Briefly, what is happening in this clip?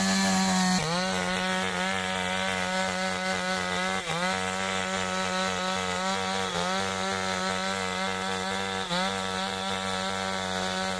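Two-stroke chainsaw running at high revs while cutting through wood and brush.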